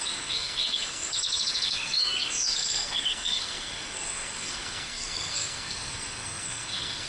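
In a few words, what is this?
birds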